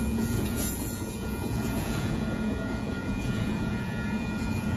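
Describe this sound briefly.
BNSF intermodal freight train's double-stacked container well cars rolling past at speed: a loud, steady rumble of steel wheels on rail, with a few faint, thin high tones held above it.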